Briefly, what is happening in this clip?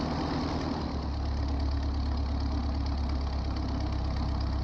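Light aircraft's piston engine and propeller running at low power while taxiing, a steady low drone.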